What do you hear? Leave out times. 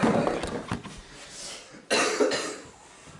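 A man coughing in two bouts.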